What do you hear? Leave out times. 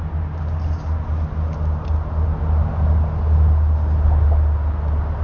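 Wind buffeting the microphone outdoors.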